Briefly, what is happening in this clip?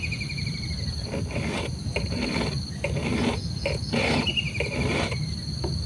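Round file rasping through the cutters of a Robin chainsaw's chain in short hand strokes, a stroke or a few at a time with pauses. A steady high buzz of insects runs underneath.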